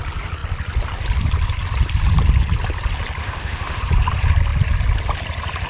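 Irrigation water running strongly along a shallow earthen ditch, a steady rushing and trickling, over a low uneven rumble.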